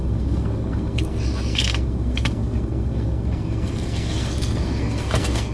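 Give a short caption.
Close-up chewing and biting of fast food, with short crunchy bursts and wet clicks now and then, over a steady low hum inside a car.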